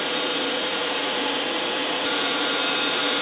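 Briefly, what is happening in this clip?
DeWalt compact router on an X-Carve CNC machine running at speed with a 1/16-inch ball conical bit carving a rope pattern into hardwood, with dust extraction drawing through the brush dust boot: a steady whine over cutting noise. The spindle speed is a little too low for such a fine cutter, causing slight chip-out.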